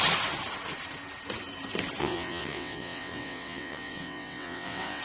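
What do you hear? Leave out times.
A badminton shuttlecock feeding machine runs with a steady hum while shuttles are launched and struck by a racket, giving a few sharp hits.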